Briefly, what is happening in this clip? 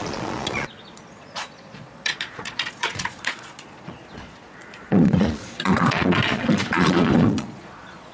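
Knocks and clunks of heavy boat rods with multiplier reels being handled and set down on a boat's deck. There are scattered light knocks first.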